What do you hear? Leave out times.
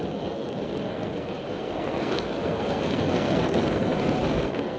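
Wind rushing over the camera microphone and mountain bike tyres rolling over a loose gravel trail at speed, with scattered rattles and clicks.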